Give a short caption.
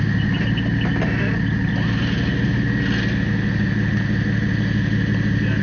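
4x4 off-road vehicle's engine running steadily at low revs as it crawls through brush, with a steady high-pitched whine above it and a few faint clicks.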